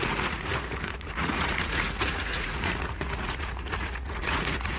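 Plastic bag of spinach leaves crinkling and rustling unevenly as it is handled.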